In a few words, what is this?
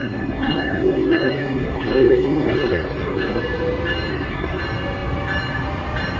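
locomotive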